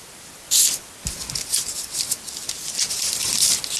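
Paper rustling and crinkling in short bursts as a paper insert and envelope are handled and a coin proof set is drawn out of the envelope, with small ticks and one sharp tap about three seconds in.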